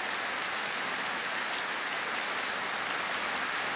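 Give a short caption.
Heavy monsoon rain falling steadily on leaves and bare ground, a continuous hiss.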